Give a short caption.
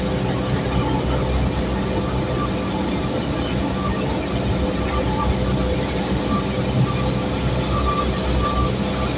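Slow freight train of open-top hopper wagons rolling past on new track: a steady rumble of steel wheels on the rails.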